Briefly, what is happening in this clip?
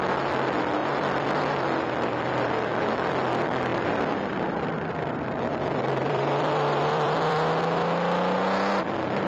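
Porsche 964 Turbo's air-cooled turbocharged flat-six heard from inside the cabin at racing speed. It climbs in pitch through the gears.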